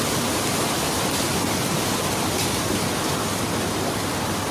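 A steady, even hiss, with a few faint ticks of a carving knife taking cuts in a wooden spoon.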